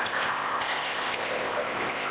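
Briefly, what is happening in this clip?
Ice hockey play in a rink: a steady din of the game with several sharp knocks and thuds from sticks, puck and players against the boards and glass.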